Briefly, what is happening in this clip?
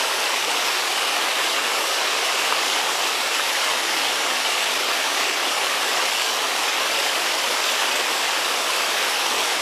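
Flowing water rushing steadily, as of a stream or small weir.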